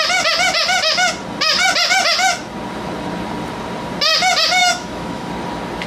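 Squeaker inside a plush dog toy squeaking rapidly as a dog bites down on it over and over, five or six squeaks a second, each one rising and falling in pitch. It comes in three bursts: one at the start, a second just after, and a short last one about three and a half seconds in.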